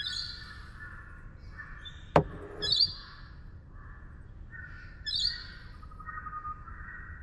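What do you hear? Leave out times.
Morning birdsong.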